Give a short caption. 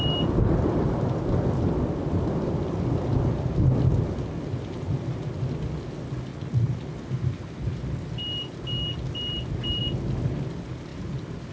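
Thunderstorm: steady rain.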